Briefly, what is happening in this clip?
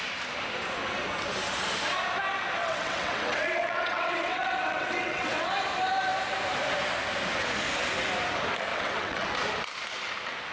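Ice hockey game heard from the stands in an indoor rink: spectators' voices calling out, with sharp clacks of sticks and puck and the swish of skates on the ice.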